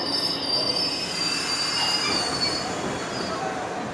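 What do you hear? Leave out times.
R62A subway cars pulling out of the station past the platform, their steel wheels rolling with a steady rumble.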